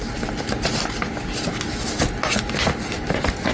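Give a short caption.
Desk-work handling noises: scattered clicks and taps with short bursts of paper rustling and a few low thuds, coming in irregular clusters.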